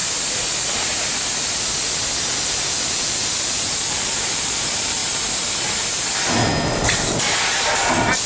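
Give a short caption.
Automatic packaging machine with vibratory bowl feeders running: a steady, loud hiss-like noise, broken a few times by short louder disturbances.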